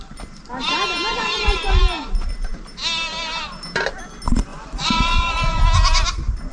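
Flock animals bleating: three long, wavering bleats, the first the longest. A sharp knock comes about four and a half seconds in.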